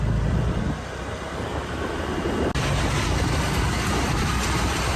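Motorbike engine running at low speed, with wind and road noise rushing over the microphone. A brief break about three seconds in, after which the wind hiss is stronger.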